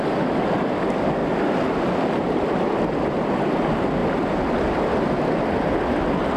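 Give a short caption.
Shallow river rapids rushing over rocks, a loud, steady roar of water heard close to the surface.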